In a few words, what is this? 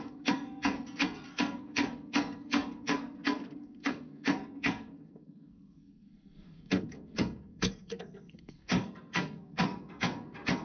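hammer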